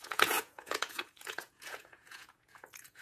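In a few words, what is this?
food packaging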